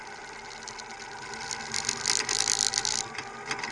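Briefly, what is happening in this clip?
Motorcycle engine running at low speed, with a steady hum and constant rattling as the bike rolls over rough grass.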